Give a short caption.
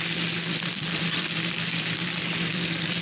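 Bacon frying on a large cast iron griddle heated over charcoal: a steady sizzling, crackling hiss, with a few light clicks.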